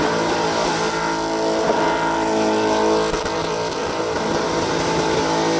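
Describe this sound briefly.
Holden VX SS Commodore's V8 held near the limiter in a burnout, the rear tyres spinning and smoking on the bitumen. The engine note wavers up and down as the car circles, over a constant hiss from the tyres.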